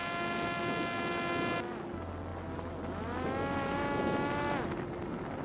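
Parrot Disco drone's electric motor and propeller whining at a steady pitch, cutting off about one and a half seconds in. About a second later it spins up again with a rising pitch that sags slightly before cutting off near the end. Wind noise on the microphone underneath.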